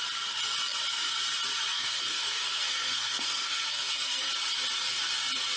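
Steady high-pitched hiss, with two faint clicks about one second and three seconds in.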